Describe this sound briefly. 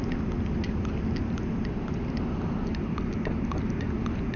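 Steady low drone of an airliner cabin, with many small irregular clicks and ticks from fingers handling a rubber-tipped in-ear earphone close to the microphone.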